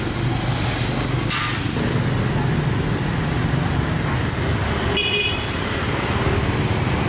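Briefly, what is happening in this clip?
Street traffic running steadily.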